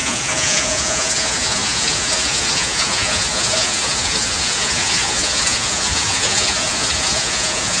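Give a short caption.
Rain falling steadily, an even hiss of many drops.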